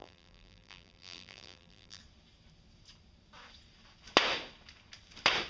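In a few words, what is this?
knock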